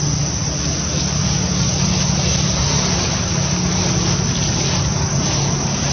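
A steady low motor hum, like an engine idling, under a constant high-pitched buzz, with faint rustling of dry leaves.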